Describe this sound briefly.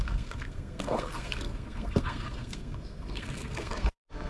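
Kayak paddle strokes splashing in river water, with wind rumbling on the microphone.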